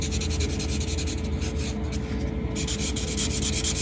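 Black Sharpie marker scribbling back and forth on paper in rapid short strokes, filling in a small shape; faint.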